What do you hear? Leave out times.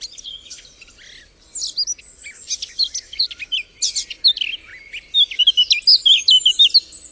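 A chorus of songbirds chirping and singing, many short high calls in quick succession.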